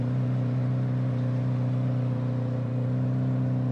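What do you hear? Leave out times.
Corvette C8 Z06's 5.5-litre flat-plane-crank V8 idling steadily as the car creeps down the carrier's ramps under its own power.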